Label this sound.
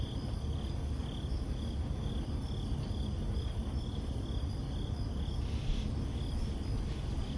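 insect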